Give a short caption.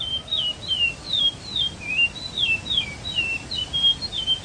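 Caged songbird singing without a break: a rapid run of short, sharp, high-pitched notes that slur downward, repeated in quick phrases.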